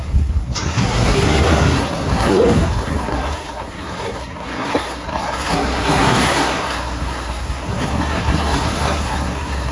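Small waves breaking and washing up on a sandy beach, swelling and fading about every four seconds, with wind buffeting the microphone.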